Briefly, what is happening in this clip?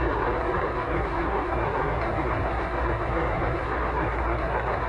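Scania truck's diesel engine running steadily at idle while its truck-mounted knuckle-boom crane is worked.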